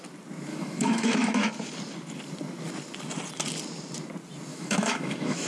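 Muddy scrap metal being pulled off a strong fishing magnet: a burst of scraping and clattering metal about half a second in, then a sharp click and a knock near the end.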